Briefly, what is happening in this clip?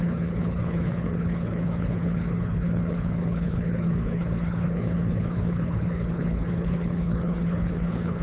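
Cessna 182 Skylane's piston engine and propeller droning steadily in cruise flight, heard inside the cabin.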